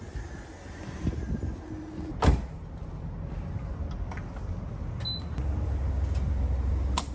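Gas station refuelling: an SUV pulls up to the pump, a sharp knock sounds a little under two and a half seconds in, then gasoline is pumped through the nozzle into the tank with a steady low hum from about five and a half seconds in, and a small click near the end.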